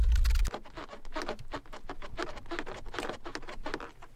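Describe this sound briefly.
Rapid clicks, knocks and scraping of a rubber coolant hose and its plastic connector being wiggled and pried loose by hand with a screwdriver on a BMW N54 engine.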